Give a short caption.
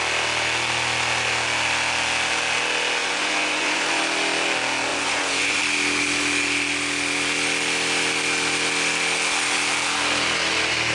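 Reciprocating saw (Sawzall) running continuously, its blade cutting through the cured fiberglass overhang along the edge of a foam-core deck panel.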